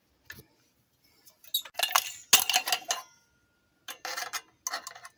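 Sheet-steel microwave parts, a mounting bracket and the finned magnetron, being pried apart by hand: a series of short metallic clinks and scrapes in several clusters, the sharpest clank about two and a half seconds in.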